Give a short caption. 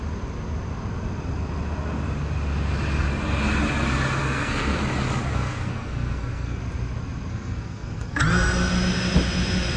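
Road traffic in the background.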